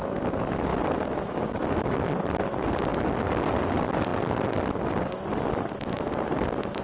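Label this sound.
snowmobile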